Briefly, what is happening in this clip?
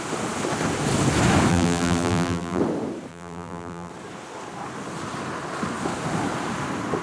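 Waves breaking and washing up on a beach, with wind on the microphone.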